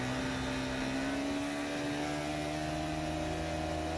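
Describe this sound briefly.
Honda CRF450L's single-cylinder four-stroke engine running off idle with the throttle slightly open, its revs climbing slowly and steadily. It is fuelled through a freshly fitted JD Jetting Power Surge 6X EFI tuner.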